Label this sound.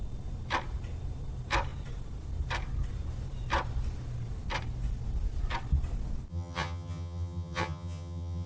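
clock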